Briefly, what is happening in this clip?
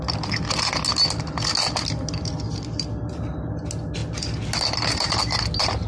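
Machined steel pistol parts clinking and rattling against one another as a handful is lifted from and dropped back into a box of them. It comes in three bursts.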